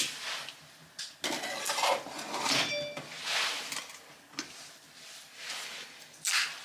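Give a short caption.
Metal camping cookware being handled: a lidded pot set into a folding metal stove, making scattered clinks and clatters.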